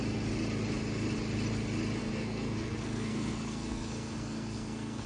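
Karakat all-terrain vehicle's engine running steadily while the machine drives along a forest track.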